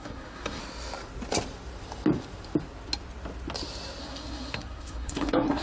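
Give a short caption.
Hand crimping pliers squeezing an insulated butt connector onto a trailer power wire, with a few sharp clicks and light handling noise of the tool and wire.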